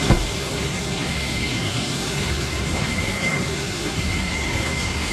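Commercial wet-and-dry vacuum cleaner running steadily, with a high whine over a low hum, its hose vacuuming the rear footwell carpet of a car. A brief knock sounds about half a second in.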